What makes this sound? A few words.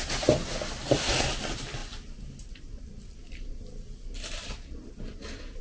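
plastic bag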